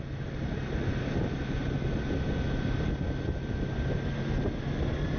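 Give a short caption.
Kawasaki Ninja 250R's parallel-twin engine cruising at a steady drone, under wind rush and the hiss of tyres on a wet road.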